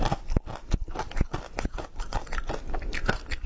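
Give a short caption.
Shaved ice topped with matcha and milk powder and passion fruit being bitten and chewed by the spoonful.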